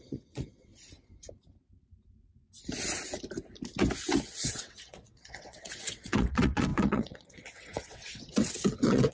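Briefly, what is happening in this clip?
Hand-handling noises on a pickup truck's plastic center console: scattered clicks, knocks and rustling.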